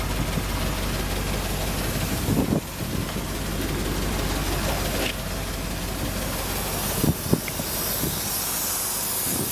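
Engine running at idle on a GEET fuel processor: a steady low hum under a broad hiss, with two short knocks about seven seconds in.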